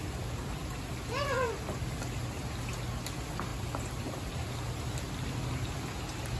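Steady rain falling, with one short high-pitched cry that rises and falls about one and a half seconds in.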